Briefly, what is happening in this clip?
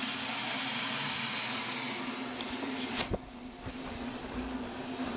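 Gerber Ultraflush toilet with a Sloan Flushmate pressure-assist vessel flushing.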